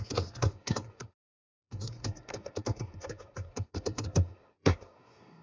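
Typing on a computer keyboard: a quick run of key clicks, a pause of about half a second, a longer run, then one separate keystroke near the end.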